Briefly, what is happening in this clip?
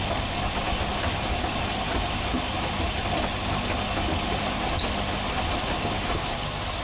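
Hoover Quattro 1100 Autowasher front-loading washing machine tumbling wet laundry in water: a steady motor hum with water sloshing and scattered light knocks from the turning drum.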